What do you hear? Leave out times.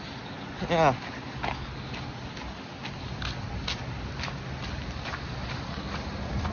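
Steady low hum of an outdoor heat pump or AC condensing unit running, with faint footsteps on pavement.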